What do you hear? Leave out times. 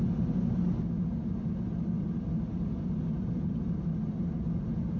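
Chainsaw running steadily at high speed, cutting through fallen trees blocking a snowy trail.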